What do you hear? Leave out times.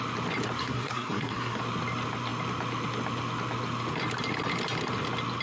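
Antique Deering reaper's rake and reel mechanism turning, driven by an electric motor.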